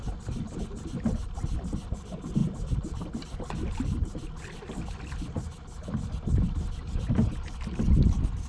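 Small fishing boat moving slowly on open water: a low, uneven rumble of wind and water around the hull.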